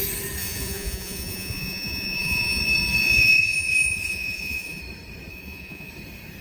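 CSX freight train rolling past, its wheels squealing against the rail in thin, high drawn-out tones over a low rumble from the cars. The sound dies down over the last couple of seconds.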